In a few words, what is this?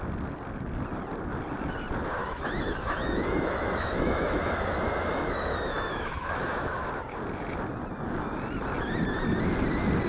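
wind noise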